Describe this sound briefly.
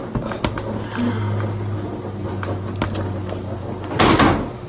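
Small clicks and handling sounds of eating at a table over a low steady hum.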